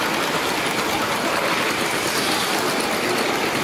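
A Lego train running along its plastic track with the microphone on board, giving a steady rolling noise mixed with the even hubbub of a crowded hall.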